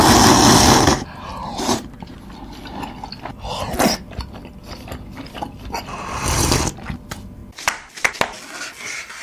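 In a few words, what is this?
slurping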